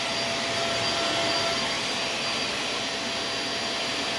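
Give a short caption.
Shark Multivac NH15 vacuum cleaner running steadily as it is pushed over carpet. Its motor gives a steady rush of air with a high whine over it.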